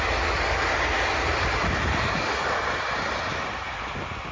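V/Line passenger train hauled by an N class diesel locomotive passing and drawing away. Its wheel and rail noise fades steadily as the last carriages go by.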